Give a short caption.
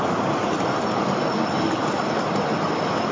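A 10¼-inch gauge 4-8-4 miniature steam locomotive hauling a short set of passenger coaches approaches, passes close by and draws away.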